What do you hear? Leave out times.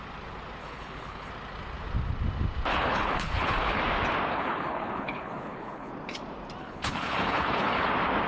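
Towed field howitzers firing.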